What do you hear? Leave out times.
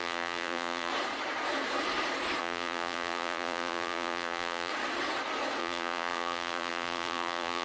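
High-pressure water jet spraying onto a window-type air conditioner's coil and metal chassis as it is washed. It makes a steady, loud hiss with no breaks.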